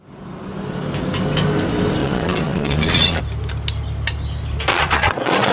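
A steady low hum with faint bird chirps over it. The hum drops to a lower pitch about two and a half seconds in and stops shortly before the end, where a few sharp knocks come in.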